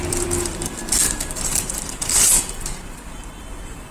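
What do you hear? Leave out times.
Unboxing handling noise: scattered clicks and knocks of a small plastic device, cardboard packaging and cables on a desk.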